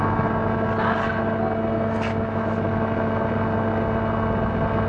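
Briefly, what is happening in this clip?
Colchester CNC lathe powered up and running, giving a steady machine hum of several held tones.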